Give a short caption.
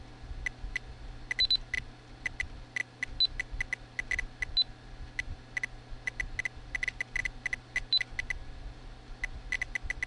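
A PC's internal speaker beeping irregularly, many short beeps of one pitch, each marking a magnitude 6.0–6.9 earthquake being plotted, with a few higher-pitched beeps marking magnitude 7.0–8.4 quakes. A computer fan's low rumble and hum runs underneath.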